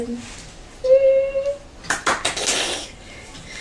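A woman's wordless vocal sounds: a short held hum about a second in, then a breathy burst with rapid clicks lasting about a second.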